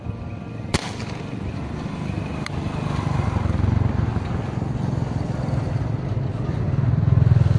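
A rubber-powered spear gun firing: one sharp snap about a second in, with a lighter click shortly after. A low rumble then builds and grows louder near the end.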